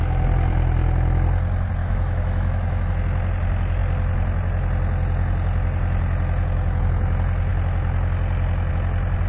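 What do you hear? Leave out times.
Mahindra Arjun Novo 655 tractor's diesel engine running steadily under load while pulling a Lemken mouldboard plough.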